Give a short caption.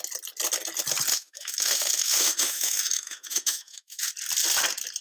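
Thin clear plastic packaging being pulled off and handled, crinkling and rustling in uneven bursts with small crackles.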